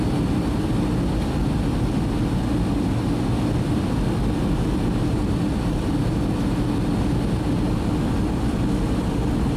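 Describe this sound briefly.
Boeing 757-200 cabin noise on approach: the jet engine and the rush of air past the fuselage make a steady, even drone, heard through the cabin.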